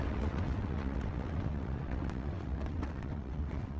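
Aftermath of a massive chemical explosion: a loud, rolling rumble and roar slowly dying away, peppered with sharp crackles and pops from burning, sparking debris.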